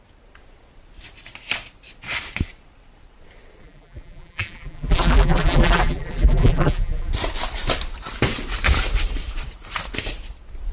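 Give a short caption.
Handling noise: cables and plastic DC connectors moved about and dragged over a paper-covered workbench, giving irregular rustles and clicks.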